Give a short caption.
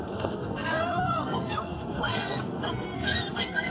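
A flock of gulls calling.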